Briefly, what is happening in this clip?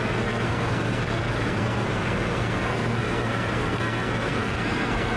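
A steady low mechanical hum over an even wash of noise, unchanging throughout.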